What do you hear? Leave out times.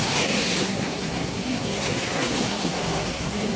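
Steady rush of turbulent water churning below a weir's sluice gate, with a few brief louder moments.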